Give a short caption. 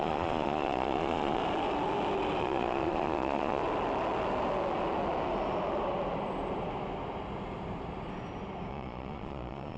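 Alstom 1996 Stock Jubilee Line tube train slowing to a stop at the platform.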